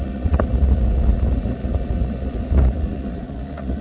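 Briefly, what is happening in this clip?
Low rumble and rattling of a wheelchair rolling over rough tarmac, picked up through a camera mounted on the chair, with wind on the microphone. Frequent small knocks and clicks from the chair's vibration sound over a faint steady hum.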